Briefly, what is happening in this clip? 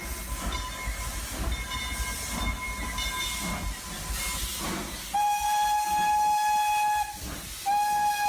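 1925 Baldwin 0-4-0 steam locomotive blowing its steam whistle.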